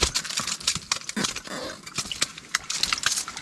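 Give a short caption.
Close handling noise as a bluegill is brought up through the ice hole and unhooked by hand: jacket rustling, small clicks and knocks from rod, reel and gear, in uneven bursts.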